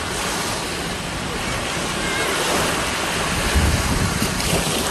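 Small waves washing up and back over a sandy shore in a steady hiss, with wind buffeting the microphone in low rumbles, strongest a little past the middle.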